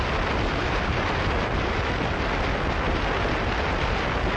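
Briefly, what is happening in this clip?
Steady, loud rushing wind noise battering a GoPro Hero4 Session's microphone on a motorcycle at highway speed; the wind drowns out any engine sound.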